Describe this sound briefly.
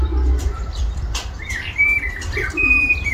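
Racing pigeons flapping their wings around a loft roof, with several bursts of high bird chirps over a steady low wind rumble.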